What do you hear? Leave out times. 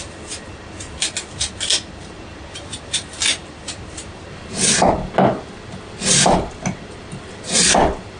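Knife chopping on a cutting board: a few light taps.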